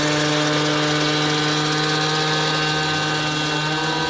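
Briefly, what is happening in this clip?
Two-stroke gas cut-off saw (concrete saw) running at high speed while its blade cuts through a concrete slab, a steady engine note with a gritty hiss.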